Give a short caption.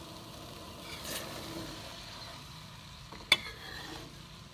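A wooden spatula stirring a thick coconut-milk curry in a large metal wok.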